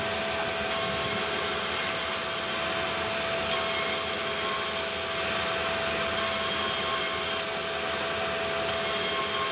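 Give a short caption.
Sawmill band saw running steadily with a constant hum as pulai wood boards are fed through the blade and sawn.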